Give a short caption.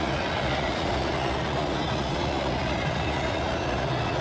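Double-stack intermodal freight train passing close by at speed: the steady, loud noise of its well cars' steel wheels running over the rails.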